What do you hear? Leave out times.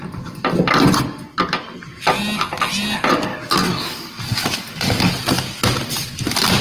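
Irregular clicks, rustles and crinkles of hands at work: an aluminium foil flexible duct being pushed onto an exhaust fan's outlet collar and its clamp tightened with a screwdriver.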